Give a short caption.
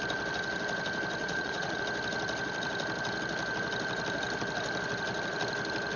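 Brother electric sewing machine running fast on a zigzag stitch through doubled hair weft tracks: a steady rapid needle clatter over a high motor whine.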